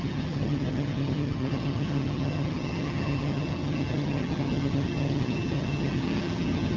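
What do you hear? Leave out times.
Approaching train: the low, steady rumble of its locomotive engines growing gradually louder.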